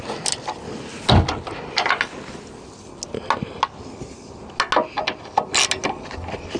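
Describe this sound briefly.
Hand tool working a tight front wing bolt on a car, a bolt that had not been slackened beforehand: scattered sharp clicks and knocks at irregular intervals.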